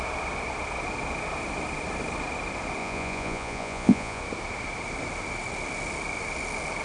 autumn night ambience on stromboli island
Lipari ME, Italy